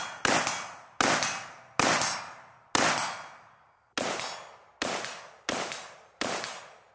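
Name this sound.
rifle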